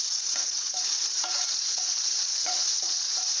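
Hot ghee with fried cashews and raisins sizzling as it is poured from a pan into coconut milk payasam: a steady high hiss. A wooden spatula scrapes lightly against the nonstick pan a few times.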